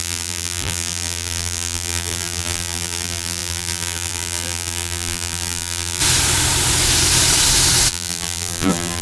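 Beef heart kebab pieces sizzling steadily on a hot grill grate. The sizzle drops sharply about eight and a half seconds in, as the grill lid is closed.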